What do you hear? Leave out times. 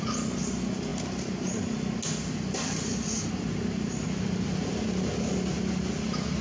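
Steady background hum and hiss.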